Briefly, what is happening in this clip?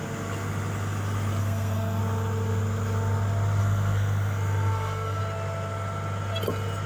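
CAT M314 wheeled excavator's diesel engine running steadily under load, with the hydraulics whining as the grapple swings and lowers a concrete curb.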